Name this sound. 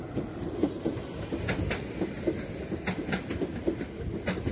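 train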